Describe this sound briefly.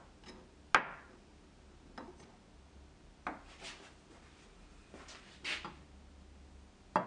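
Wooden-handled carving knives and gouges being picked up and set down on a tabletop. About ten separate sharp knocks and clicks of wood and steel on the surface.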